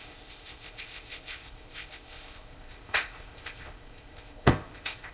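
Small kitchen handling sounds at the counter: light rustles and taps, with two sharp clicks about three and four and a half seconds in, the second the loudest.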